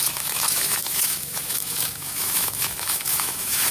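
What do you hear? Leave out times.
Plastic bubble wrap being handled and unwrapped by hand: a continuous run of irregular crinkles and crackles.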